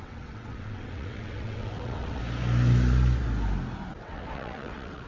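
A car driving past on the road: its engine and tyre noise swell to a loud peak about three seconds in, then fade away.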